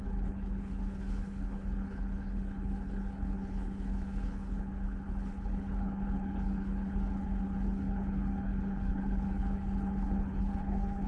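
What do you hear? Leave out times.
Diesel train's underfloor engine running steadily, heard from inside the carriage as a low hum with several steady tones.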